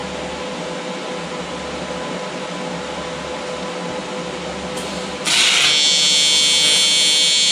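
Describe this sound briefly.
TIG welding arc on aluminum sheet.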